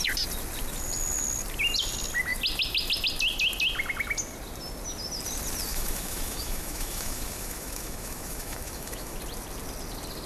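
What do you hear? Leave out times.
Birds chirping and calling over a steady background hiss.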